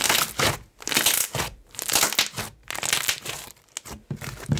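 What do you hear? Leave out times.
Inflated cream slime being squeezed, stretched and folded by hand, giving a dense run of irregular crackling bubble pops.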